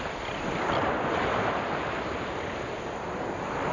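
Steady rushing noise of wind and surf, swelling about a second in.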